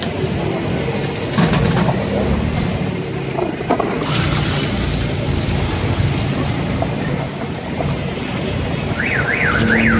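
Hot oil sizzling in a deep fryer as raw cut potatoes are tipped in from a plastic tub. A couple of sharp knocks come before it, and the hiss grows stronger from about three and a half seconds in, over steady street traffic noise. Near the end, a warbling alarm tone rises and falls four times.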